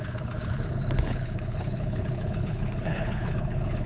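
Small boat's outboard motor running steadily at trolling speed, a low rumble with a constant pulsing whine, and a single sharp knock about a second in.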